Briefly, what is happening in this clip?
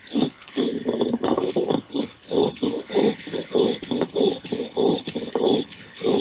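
Stone roller of an ammikkallu grinding slab rolled forcefully back and forth over a coconut and kanthari-chilli chutney paste.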